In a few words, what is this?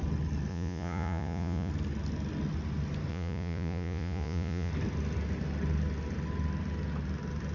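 vehicle engine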